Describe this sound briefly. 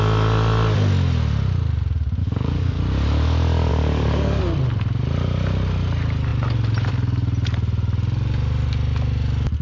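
ATV (quad bike) engine running and revving up and down as it is ridden over river stones.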